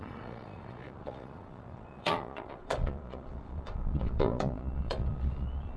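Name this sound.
power drill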